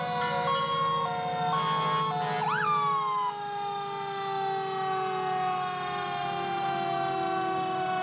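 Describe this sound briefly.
Fire truck mechanical sirens winding down in long falling wails.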